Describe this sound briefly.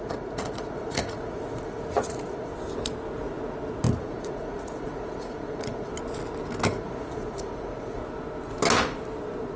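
Scissors snipping a paper template: a scattered series of small sharp clicks and cuts.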